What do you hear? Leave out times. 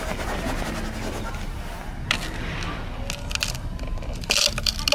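Yellow plastic snow-duck maker (snowball tongs) scooping and squeezing packed snow on a post.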